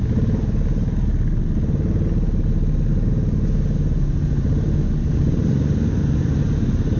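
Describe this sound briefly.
2016 Honda Rubicon ATV's engine running steadily under way.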